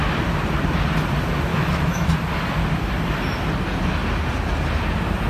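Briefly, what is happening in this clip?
Yellow passenger cars of a steam excursion train rolling past close by.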